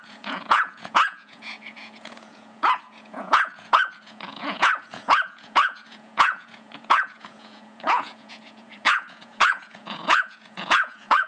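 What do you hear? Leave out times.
Small Chihuahua–Yorkshire terrier mix barking sharply and repeatedly in quick runs of several barks with short pauses, play barking because he wants the squeaky toy the other dog is holding. A steady low hum runs underneath.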